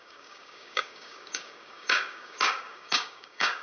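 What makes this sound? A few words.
hatchet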